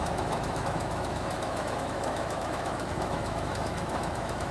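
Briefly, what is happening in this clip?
An engine running steadily with a knocking rhythm while the New Holland 1037 bale wagon's load rack is raised.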